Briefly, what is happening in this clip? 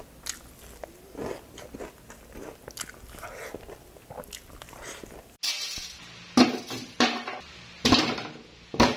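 Close-up eating of crispy fried pork dinakdakan: irregular crunching bites and chewing.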